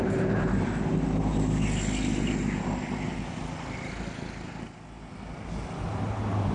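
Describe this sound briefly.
Motor vehicles passing on a nearby road, engines swelling and fading several times.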